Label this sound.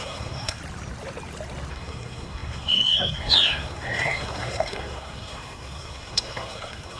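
birds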